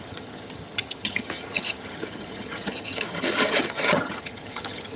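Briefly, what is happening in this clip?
A kraft cardboard gift box being handled and closed by hand: the cardboard scraping and rustling.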